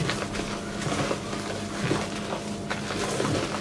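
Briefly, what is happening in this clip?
Soft squelching and scraping of a silicone spatula folding whipped egg whites into sponge-cake batter in a glass bowl, over a steady low hum.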